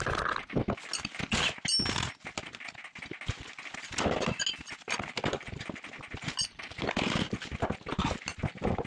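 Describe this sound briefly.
Irregular metal clanks, knocks and short rattling bursts of tools working loose a part of a car's front suspension, the sway bar mounting, until it comes free.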